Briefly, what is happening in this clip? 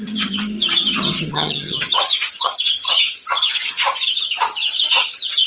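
Young chickens peeping rapidly and continuously, with scuffling and some wing flapping.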